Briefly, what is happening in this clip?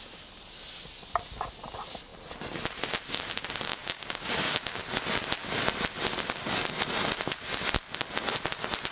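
Ground firework fountain burning and spraying sparks.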